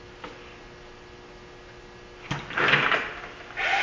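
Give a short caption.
A hand grease gun being worked through a needle adapter.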